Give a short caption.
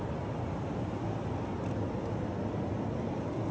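Steady cabin noise of a Boeing 737 MAX 8 airliner in flight: a low, even rush of airflow and engine noise heard from inside the cabin.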